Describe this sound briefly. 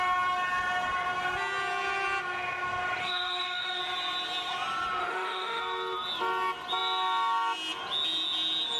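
Many car horns honking at once in celebration, long held blasts overlapping.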